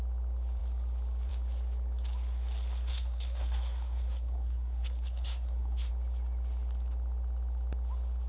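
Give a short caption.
Steady low wind rumble on the microphone, with faint footsteps and rustling on grass.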